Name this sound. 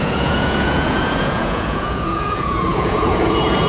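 siren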